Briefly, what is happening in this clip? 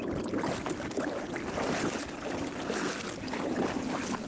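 Water sloshing and splashing irregularly, with wind buffeting the microphone.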